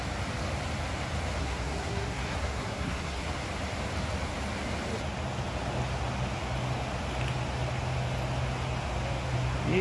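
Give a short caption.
A pickup truck's engine running with a steady low hum as it drives slowly through shallow floodwater toward the microphone.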